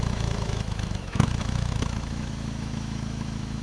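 BMW motorcycle engine running steadily at low road speed, heard from the rider's seat, its note easing off slightly about halfway through; a single sharp click about one and a half seconds in.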